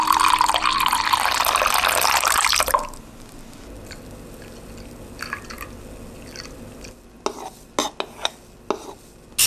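Coffee poured in a stream from a glass server into a ceramic mug, stopping about two and a half seconds in. A fainter pour of milk follows, then a few light clicks and a rhythmic scraping near the end.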